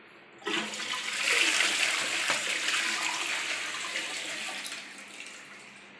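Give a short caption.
Test flush of a newly installed close-coupled ceramic toilet.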